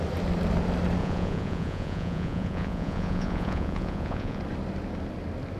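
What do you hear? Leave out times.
Street traffic.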